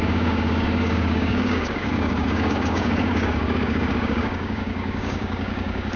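Yamaha Ténéré 700's parallel-twin engine running at low revs while the bike rolls slowly along a dirt track. Its note drops about two seconds in and gets quieter about halfway through, with a few light clicks along the way.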